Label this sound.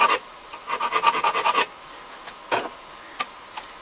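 metal file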